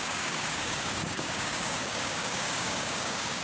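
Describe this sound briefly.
A flood-swollen river rushing over rapids in a steady whitewater roar, far more water than the river normally carries after heavy rain.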